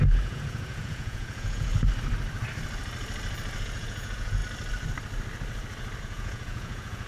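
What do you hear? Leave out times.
ATV engine idling steadily.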